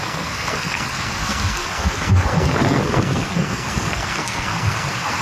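Small wind-driven waves lapping and splashing against rocks at the edge of a reservoir, with gusty wind rumbling on the microphone.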